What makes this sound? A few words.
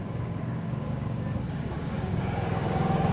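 engine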